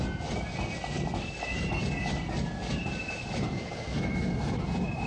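Distant marching flute band playing: faint high flute notes stepping from pitch to pitch over drum beats and a low street rumble.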